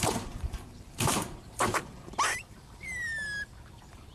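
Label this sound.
squirrel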